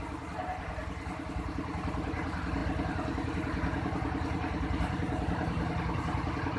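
Suzuki Carry pickup's engine idling steadily, its even pulse getting a little louder about two and a half seconds in.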